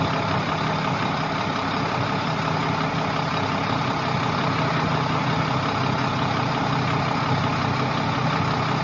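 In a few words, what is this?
truck engine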